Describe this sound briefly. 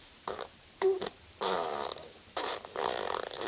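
A six-month-old baby blowing raspberries: a few short lip buzzes.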